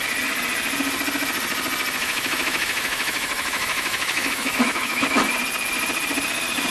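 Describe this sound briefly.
Cordless drill spinning a hole saw through the sheet-metal wall of an ammo box under light pressure, the teeth cutting steel with a steady grinding and a wavering squeal.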